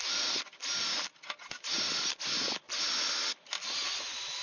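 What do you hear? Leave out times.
A compressed-air tool hissing in many short bursts, each with a steady whine, while the connecting rods are cleaned.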